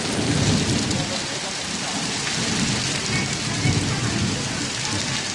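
Heavy rain pouring down hard on a flooded street, with a low, uneven rumble underneath.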